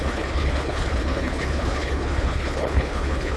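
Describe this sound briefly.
Vehicle engines and road traffic: a steady low rumble.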